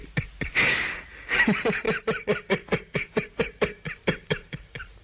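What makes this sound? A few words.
laughter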